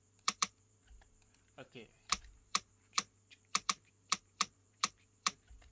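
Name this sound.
computer mouse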